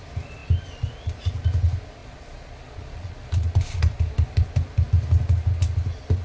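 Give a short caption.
Hands patting and pressing a soft burfi dough flat in a steel plate on a counter.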